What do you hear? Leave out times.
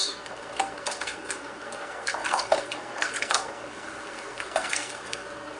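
Chopped onion, carrots and celery scraped off a wooden cutting board into a pot.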